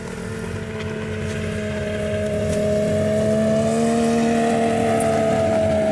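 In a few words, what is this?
snowmobile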